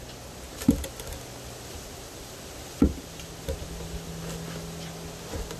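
A wooden log knocking against the logs it is being set on, twice, the second knock louder.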